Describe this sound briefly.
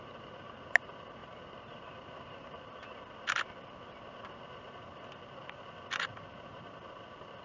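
Short sharp clicks over a faint steady outdoor background.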